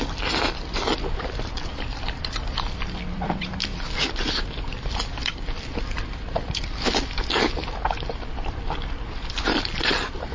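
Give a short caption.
Close-miked eating sounds: biting, chewing and wet smacking of meat and gristle pulled off a spiced sheep's head, with irregular crunches and clicks.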